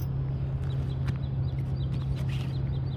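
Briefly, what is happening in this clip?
Scattered light clicks and handling noise as the straps on a rolled-up inflatable tent are unfastened, over a steady low hum, with faint high chirps of birds.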